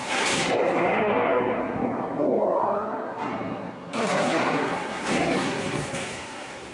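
A large 8-foot sheet of 24-gauge sheet metal flexing and wobbling as it is lifted and shifted on a folding machine, making swelling rumbles and rattles. It rises suddenly about three and a half seconds in, and there is a sharp knock near the end.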